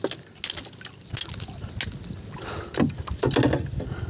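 Handling noises on a small outrigger fishing boat: a few sharp clicks and knocks, then a louder rustling burst about three seconds in, as a caught needlefish and a flying-fish bait are handled.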